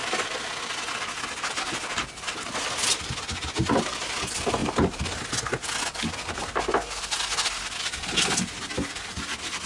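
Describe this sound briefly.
Gloved hands scrubbing and wiping cleaner around the inside of a car's wheel arch: an uneven rubbing and scraping with scattered sharp clicks and knocks.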